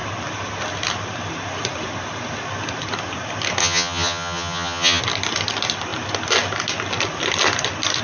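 Irregular sharp clicks and crackles, starting about three seconds in and coming thick toward the end, over a steady background hiss.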